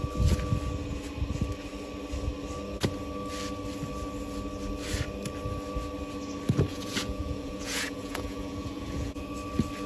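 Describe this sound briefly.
Stonemason's hand tools working mortar into the joints of a stone wall: a few sharp taps and soft scrapes over a steady hum.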